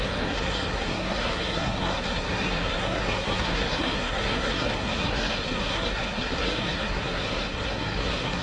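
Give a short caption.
Motorcycle riding at highway speed: steady wind rush on the microphone over the engine's running drone.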